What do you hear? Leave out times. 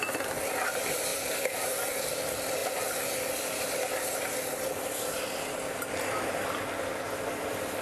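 Metal spoon stirring peas and vegetables in a pressure cooker.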